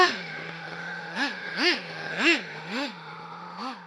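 Nitro RC truck's small two-stroke glow engine, a Dynamite .26 with a tuned pipe, idling and revved in about eight short throttle blips, the pitch jumping up and dropping straight back to idle each time.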